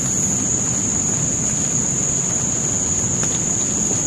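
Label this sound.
hawk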